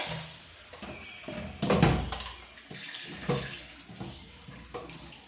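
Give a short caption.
Washing up at a kitchen sink: water splashing while a plastic dish rack is scrubbed, with a few knocks and clatters of dishware against the sink.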